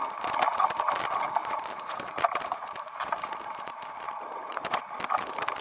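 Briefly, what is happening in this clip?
Irregular knocks, clicks and rattles from moving along a rough dirt trail scattered with dry leaves and sticks, over a steady mid-pitched hum.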